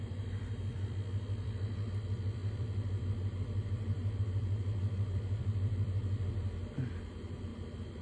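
An engine idling with a steady low hum. The hum drops away abruptly about six and a half seconds in.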